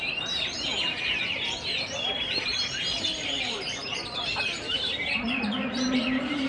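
Several caged oriental magpie-robins (kacer) singing at once, a dense tangle of overlapping chirps, trills and whistles. A steady low droning tone joins about five and a half seconds in.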